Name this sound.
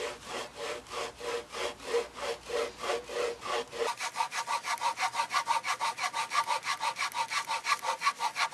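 saw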